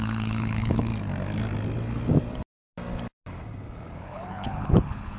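ATV engine running steadily as a quad rides across the sand dunes, with a couple of wind buffets on the microphone. The sound drops out briefly a few times about halfway through.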